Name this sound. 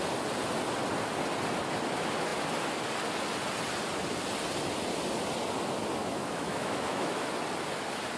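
ocean waves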